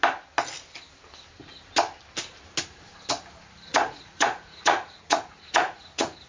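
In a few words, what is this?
knife chopping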